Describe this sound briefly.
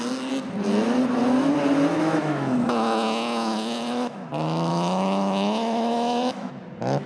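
BMW E36 3 Series rally cars' engines revving hard through a slippery mud slalom. The engine note climbs and falls again and again as the cars slide and the drivers shift and lift, and it breaks off abruptly several times between short clips.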